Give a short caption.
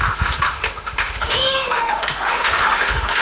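Irregular light clicks and taps from a child's small bicycle rattling as it rolls across paving slabs.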